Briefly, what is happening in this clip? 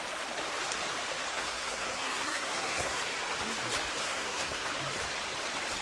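Shallow spring-fed creek running over rocks, a steady water noise with a few faint clicks.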